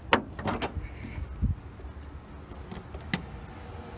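Several sharp clicks and knocks of hands working on a van's front end, with a low thump about one and a half seconds in and another sharp click past the three-second mark.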